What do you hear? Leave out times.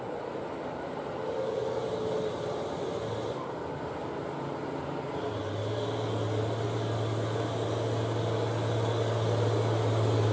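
Mitsubishi Fuso dump truck's diesel engine, the truck loaded with rock on a steep hill road.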